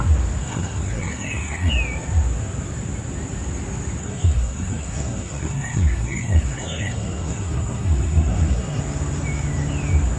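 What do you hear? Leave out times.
Evening outdoor ambience: a few short bird chirps in small clusters, over a steady high insect drone.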